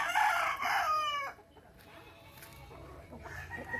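Gamecock (rooster) crowing. The long final note falls in pitch and ends about one and a half seconds in. Near the end another crow begins faintly.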